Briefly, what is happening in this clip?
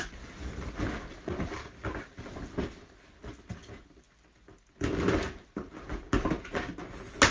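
Packaging being handled: cardboard boxes shifted and opened and plastic bubble wrap rustling, with irregular knocks and thumps.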